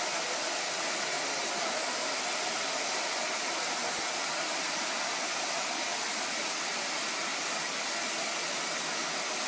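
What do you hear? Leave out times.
High-speed milling spindle on a KUKA robot arm running steadily as it cuts a blue block: a continuous, even whir and hiss, strongest in the high end, with no change in pitch or level.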